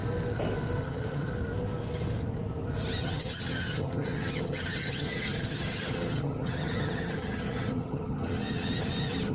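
The small electric motors of a joystick-controlled pan-tilt camera head whir in short runs with brief stops as the head pans and tilts. Under them runs a steady low hum.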